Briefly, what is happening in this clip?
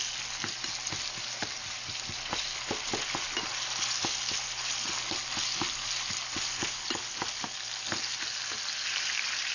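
Minced meat sizzling in oil in a frying pan.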